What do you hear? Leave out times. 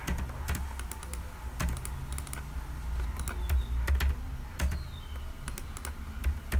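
Typing on a computer keyboard.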